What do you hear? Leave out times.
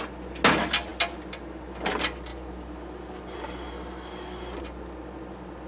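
Case TV450 skid steer's engine running, heard from inside the cab.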